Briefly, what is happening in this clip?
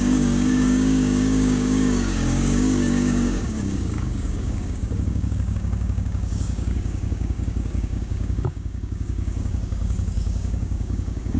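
CFMoto CForce 850 XC ATV's V-twin engine running under way, its pitch climbing and falling as the throttle is worked.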